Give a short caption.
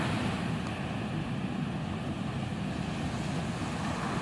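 Ocean waves breaking, a continuous rush of surf that swells and eases in several long surges.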